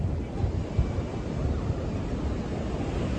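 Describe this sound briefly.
Ocean surf breaking and washing up a sandy beach in a steady rush.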